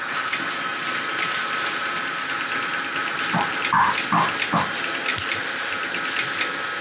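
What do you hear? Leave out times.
Automatic ice cream stick loading and box-filling machine running, a steady mechanical whir and whine laced with fine, rapid clicking of its moving parts.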